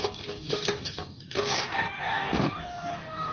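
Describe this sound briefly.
Roosters crowing again and again, with chickens clucking, over scattered sharp clicks and knocks.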